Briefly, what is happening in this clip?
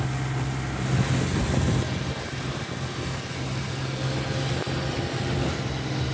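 Antique outboard motors running at speed on small boats, a steady engine note over the rush of water and wind.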